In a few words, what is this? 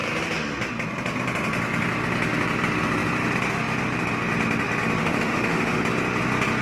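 motorcycle engine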